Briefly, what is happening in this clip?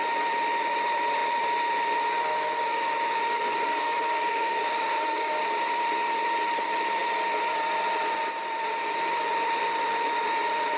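CNC milling machine running steadily.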